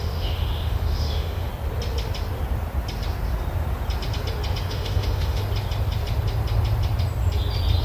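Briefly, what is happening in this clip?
Woodland songbirds singing.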